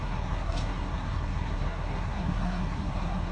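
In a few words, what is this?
snow groomer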